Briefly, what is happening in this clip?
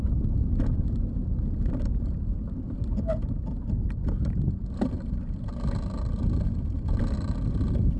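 Bicycle tires rolling over a wooden plank boardwalk.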